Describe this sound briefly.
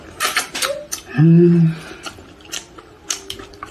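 Eating sounds at a table: a spoon and chopsticks clicking against dishes and a stone pot, with chewing.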